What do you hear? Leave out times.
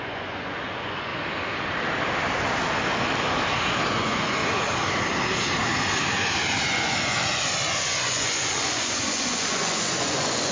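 A twin-engine jet airliner on landing approach passes low overhead. Its engine noise swells, is loudest as it goes over, and eases as it moves away toward the runway, with a sweeping tone that falls in pitch during the pass.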